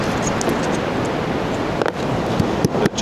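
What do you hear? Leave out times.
Steady surf and wind noise on an open beach.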